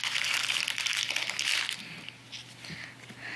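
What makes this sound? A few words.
foil wrapper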